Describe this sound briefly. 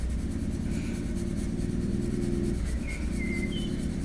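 Faber-Castell Polychromos coloured pencil shading on a colouring-book page: a continuous scratching and rubbing of the pencil lead on paper.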